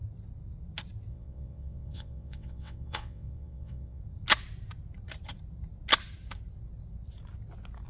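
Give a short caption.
Beretta 1301 semi-automatic shotgun being loaded with 12-gauge slug shells: scattered metallic clicks as shells are pushed into the magazine tube and action.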